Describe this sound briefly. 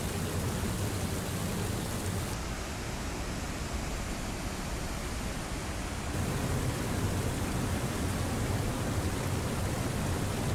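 Aysgarth Falls on the River Ure.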